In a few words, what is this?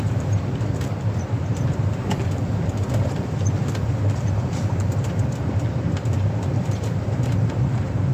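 road traffic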